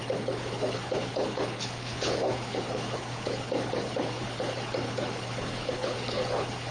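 Stylus tapping and scraping on an interactive whiteboard as a word is handwritten: an irregular run of small quick taps, over a steady low electrical hum.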